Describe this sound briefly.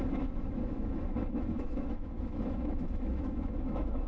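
JR West 221 series electric train heard on board, a steady rumble with light rail clicks.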